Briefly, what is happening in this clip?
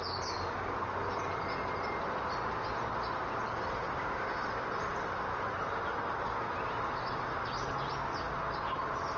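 Forest insects and birds: a steady high-pitched insect drone.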